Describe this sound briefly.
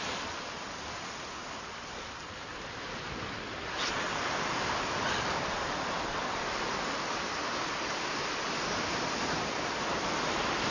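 Small waves breaking and washing over a flat reef-rock shoreline, with wind blowing across the microphone.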